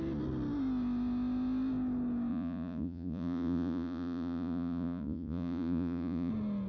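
A man imitating a car's engine and exhaust with his voice into a handheld microphone. After one held note come long engine-like tones, each starting higher and sliding slowly down in pitch, with short breaks between them, and a quick wavering rev near the end.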